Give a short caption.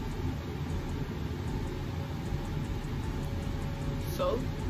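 Steady low rumbling background noise, even and unbroken, with a faint steady hum.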